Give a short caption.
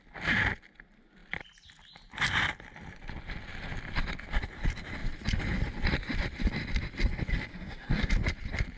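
Footsteps crunching on a gravel and dirt woodland path, with rustling and handling rumble from a body-worn action camera.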